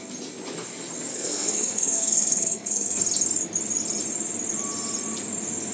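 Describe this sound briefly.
Supermarket interior ambience.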